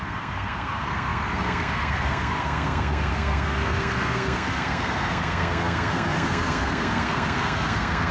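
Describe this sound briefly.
Steady outdoor background noise.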